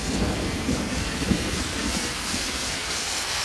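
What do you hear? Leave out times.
Steady rain hissing.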